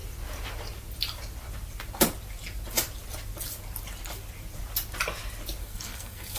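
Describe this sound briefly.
Irregular small clicks and smacks, a few of them sharper, of two children chewing and sucking in long fruit roll-up strips, over a steady low hum.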